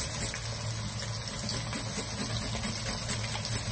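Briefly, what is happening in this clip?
Sliced onions sizzling in hot oil in a wok, a steady hiss with scattered small crackles, while fresh ginger is rasped on the coarse side of a grater over the pan.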